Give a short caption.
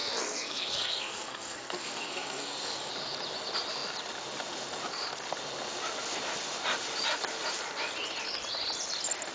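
Two dogs panting and rustling about in a trailer-load of cut grass, with a few sharp rustles or clicks. Short high-pitched chirps run through the background.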